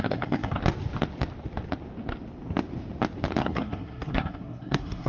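Aerial fireworks display: shells bursting in a rapid, irregular run of sharp bangs, several a second, over a continuous low rumble.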